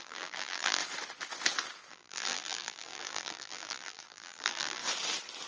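Clear plastic bag crinkling and crackling in irregular bursts as it is pulled off a car amplifier by hand.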